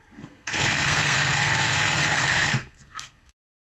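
Sewing machine running in one steady burst of about two seconds as it stitches a yellow binding strip onto printed fabric, then a short second burst before the sound cuts off.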